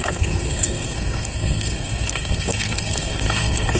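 Scattered light clicks and taps as fish are picked out of a cast net and dropped into a plastic bucket, the sharpest click just after the start, over a steady low rumble.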